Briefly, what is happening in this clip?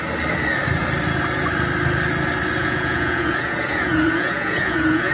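Yonanas 988BK frozen-fruit soft serve maker's motor running as it churns frozen fruit into soft serve.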